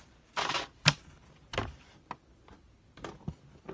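Small plastic toy figurines handled on a cardboard surface: a few scattered taps and short rustles, with no steady sound between them.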